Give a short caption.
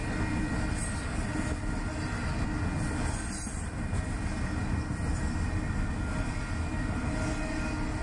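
Double-stack container freight train rolling past: a steady, loud rumble of wheels on rail with thin, steady high wheel squeal.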